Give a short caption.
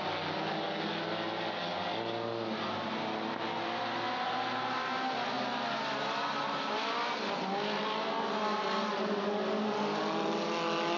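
A pack of dirt-track race cars running laps, several engines revving and easing off so their notes rise and fall together.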